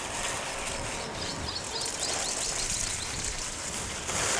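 Steady outdoor background noise with faint bird chirps, a quick run of them a little over a second in.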